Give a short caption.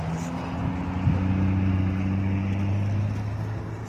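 Electric motor and geared drivetrain of an RC rock crawler humming steadily as it climbs rock.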